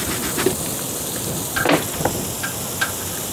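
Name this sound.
garden hose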